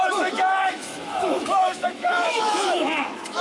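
Several voices shouting and yelling over one another: battle cries from actors in a staged fight.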